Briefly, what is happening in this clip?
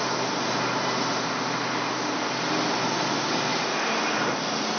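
Portable band sawmill running under load: its air-cooled engine runs at speed while the band blade saws lengthwise through a pine log, making a loud, steady mechanical noise.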